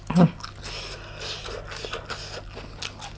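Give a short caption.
Close-miked eating.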